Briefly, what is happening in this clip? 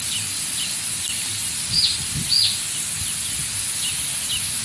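Outdoor ambience: a steady high hiss.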